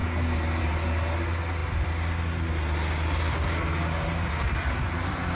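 Hyundai HX300 excavator's diesel engine running steadily under load as the machine swings its upper house and boom around, with a low steady engine tone throughout.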